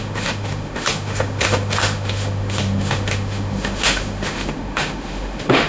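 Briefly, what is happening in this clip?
Tarot deck being shuffled by hand, a dense run of quick card clicks and flutters, with cards laid down on the table one at a time.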